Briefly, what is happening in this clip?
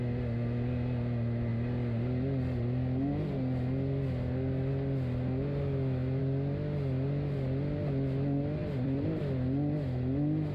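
Side-by-side UTV engine running under load on a trail.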